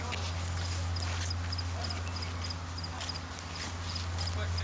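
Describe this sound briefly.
A steady low hum under faint distant voices.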